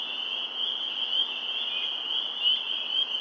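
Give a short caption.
Dense chorus of spring peepers.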